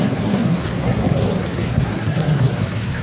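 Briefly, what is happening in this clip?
Steady rain splashing on a wet paved surface.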